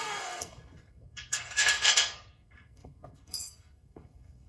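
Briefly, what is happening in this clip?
Corded electric drill boring into a steel vehicle frame rail.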